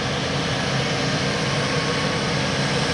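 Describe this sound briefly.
Claas Xerion 4200 Saddle Trac tractor running steadily under load while pulling a Horsch Tiger cultivator through the soil.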